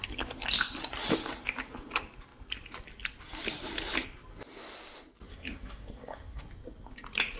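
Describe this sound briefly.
Close-miked chewing of a mouthful of raw honeycomb, wax comb and honey, with many quick, irregular wet clicks.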